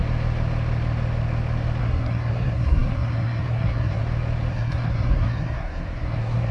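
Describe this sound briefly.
Heavy diesel engines idling steadily with a low drone: the CAT-powered Kenworth T800H dump truck.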